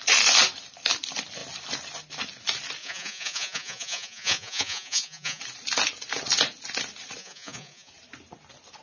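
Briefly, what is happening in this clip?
Plastic bubble wrap crinkling in the hands while it is snipped with scissors, in irregular sharp crackles.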